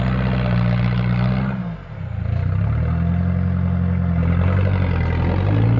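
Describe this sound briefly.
Off-road 4x4's engine pulling hard at steady revs in two long pushes.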